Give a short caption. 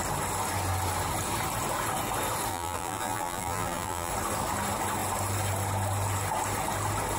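Steady rushing noise of flowing water, even throughout with no distinct events.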